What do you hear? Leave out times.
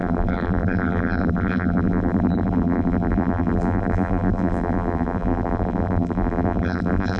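Freight train diesel locomotives approaching, a steady low rumble.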